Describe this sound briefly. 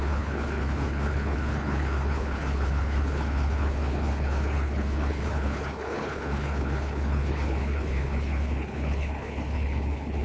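Steady rumble of a motorboat under way: engine drone and rushing water.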